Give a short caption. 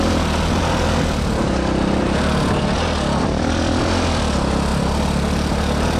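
KTM dirt bike engine running under load while riding.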